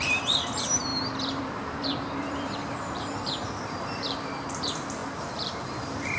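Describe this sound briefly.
Male common blackbird singing.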